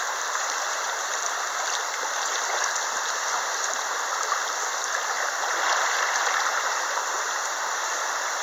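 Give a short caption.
Shallow river water rushing over a rocky riffle, a steady hiss.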